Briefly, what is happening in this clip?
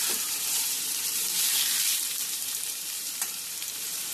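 Soaked and drained rice and diced potatoes sizzling in hot oil in a metal wok while a metal spatula stirs them, scraping and knocking against the pan.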